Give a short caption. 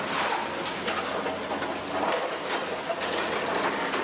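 Cat 328D demolition excavator's hydraulic crusher jaws biting into concrete, with broken concrete cracking and falling in irregular sharp knocks over the steady hum of the diesel engine.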